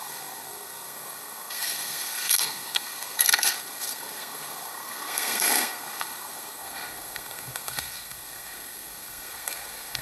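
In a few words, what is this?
air rifle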